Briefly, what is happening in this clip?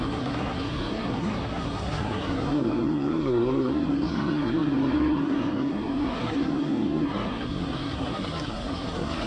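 Kawasaki KX450X's single-cylinder four-stroke engine racing under hard throttle, its pitch rising and falling repeatedly with throttle and gear changes.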